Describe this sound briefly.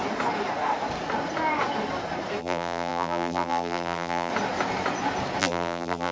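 Toyohashi Railway tram running on street track, heard from the driver's cab: a steady rumble of wheels and nose-suspended traction motors. A single sharp click late on.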